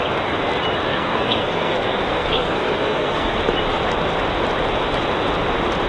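Steady outdoor nature ambience: an even rushing hiss with a few brief, high bird chirps.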